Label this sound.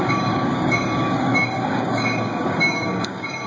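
locomotive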